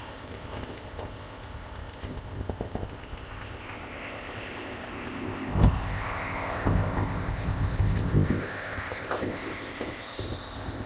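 Street noise of a motor vehicle going past, loudest a little past the middle, with a low rumble throughout.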